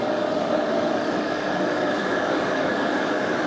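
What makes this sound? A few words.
vacuum cleaner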